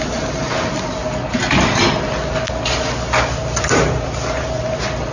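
Elevator doors sliding shut with a couple of soft knocks, then a sharp click about four seconds in as an elevator hall call button is pressed, over a faint steady hum.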